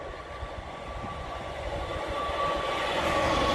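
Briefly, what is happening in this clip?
DB Class 245 diesel-electric locomotive hauling a double-deck regional train past.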